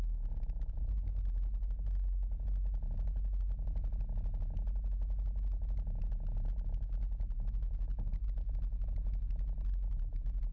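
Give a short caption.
ATV engine idling steadily, heard close up from a camera mounted on the quad's own front rack, with a deep, constant rumble.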